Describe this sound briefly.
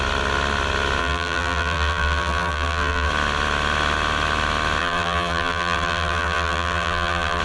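Paramotor engine running steadily in flight.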